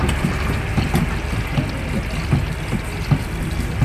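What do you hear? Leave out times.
Water pouring in a steady stream from a large plastic Aqua gallon water bottle into a plastic bucket, with small scattered clicks from a plastic spoon stirring the mixture.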